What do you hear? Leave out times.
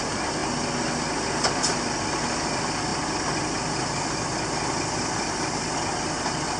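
Scania R480 truck's inline-six diesel engine idling steadily.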